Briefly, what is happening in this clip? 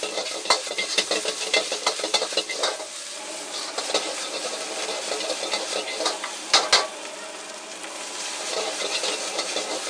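Egg fried rice with roast duck being stir-fried in a wok: a metal ladle scrapes and clatters against the wok in quick, continuous strokes as the rice sizzles.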